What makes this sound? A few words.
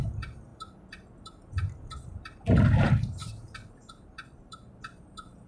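turn signal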